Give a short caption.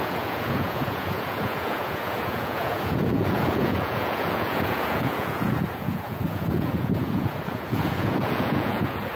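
Small waves washing up onto a sandy beach.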